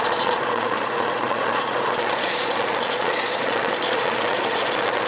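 Ryobi belt sander switching on and running steadily with a steady hum, as a clear Lexan (polycarbonate) lure blank is held against the moving sanding belt to sand off saw marks, giving a continuous rasping grind.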